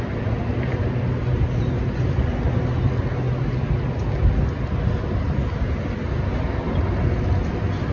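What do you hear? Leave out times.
Steady low rumble of road traffic mixed with wind on the microphone, with no distinct events.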